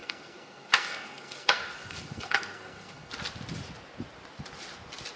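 A clear plastic sheet being handled and smoothed over a plastic tray: three sharp clicks in the first three seconds, then softer crinkles and taps.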